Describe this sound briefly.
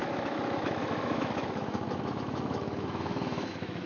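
Dirt bike engines running.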